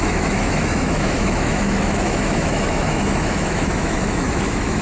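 Idling bus engines: a steady, even rumble with a hiss over it, unchanging throughout.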